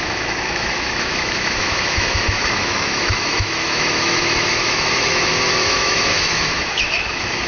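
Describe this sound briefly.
Onboard sound of a go-kart racing: its motor runs steadily along with rolling noise from the chassis and tyres.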